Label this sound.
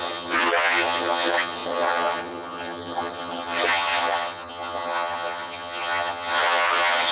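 waves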